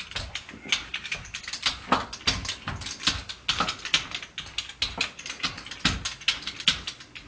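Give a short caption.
Small hand-held pizza dough roller working a round of pizza dough on a floured wooden cutting board, giving faint, rapid, irregular clicks and taps.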